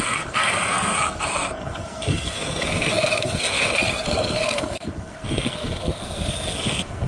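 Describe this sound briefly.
Wood lathe running while a turning tool cuts into the spinning wood, a steady whirring hum with a scraping cut.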